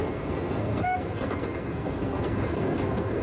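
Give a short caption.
Narrow-gauge Quarry Hunslet steam locomotive running with its train, heard from directly behind the tender.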